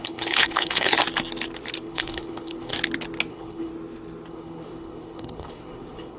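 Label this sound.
card pack wrapper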